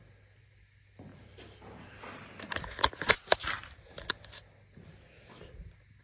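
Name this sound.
metal clinking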